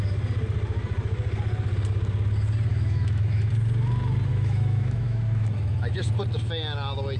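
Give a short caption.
Polaris side-by-side's engine running with a steady low drone as the machine pulls away in gear, heard from inside its enclosed cab.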